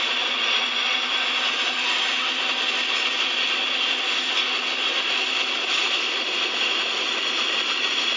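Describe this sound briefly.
N scale model trains running on the track: a steady mechanical whirring and rattling of small motors and wheels on rail.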